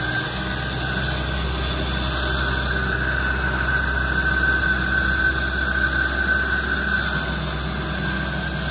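Takeuchi TB257FR compact excavator's diesel engine running under load while it digs, with a steady high whine from its hydraulics that swells slightly midway.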